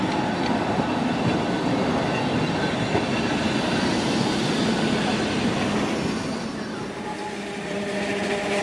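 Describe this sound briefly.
Vintage electric tram passing close by: the steady rolling noise and rattle of its wheels on the rails.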